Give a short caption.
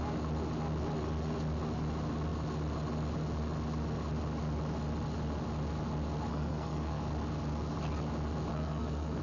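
Cabin drone of a Dash 8-300's two Pratt & Whitney Canada PW123 turboprops and propellers: a loud, steady roar with a low, even hum of propeller tones that holds without change.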